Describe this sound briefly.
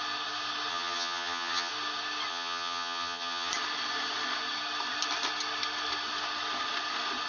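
Steady machine hum around a stopped CNC router spindle, with scattered metallic clicks and clinks as a wrench loosens the collet nut and the collet and cutting bit are changed.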